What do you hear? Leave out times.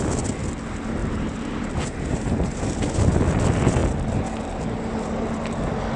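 Wind buffeting a phone's microphone as a low, uneven rumble.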